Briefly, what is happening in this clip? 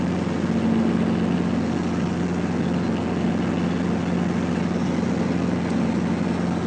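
Steady helicopter noise heard from inside the cabin in flight: the unbroken drone of the rotor and engine, with a strong low hum.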